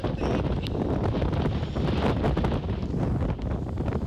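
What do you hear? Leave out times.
Strong gusty wind blasting across the microphone, loud and continuous.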